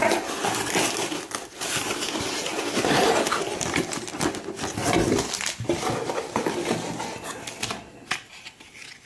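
Cardboard box flaps being handled and white packing wrap crinkling and rustling as a part is unpacked, with scattered clicks; it dies down about eight seconds in.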